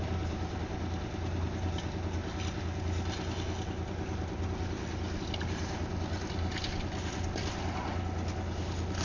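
Concrete mixer's engine running steadily with a low hum. Over it come a few short scrapes and clinks of shovels working wet concrete into metal pans.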